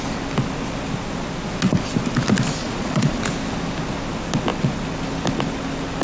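Irregular clicks and light knocks of hands working at a laptop and a cardboard box on a desk, bunched about two to three seconds in and then spaced a second or so apart, over a faint steady hum.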